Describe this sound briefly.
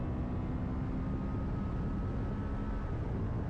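Honda XL750 Transalp's parallel-twin engine accelerating on the road.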